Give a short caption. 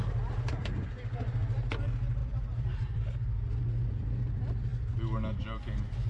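Car engine running with a steady low drone, with frequent knocks over it and voices in the background.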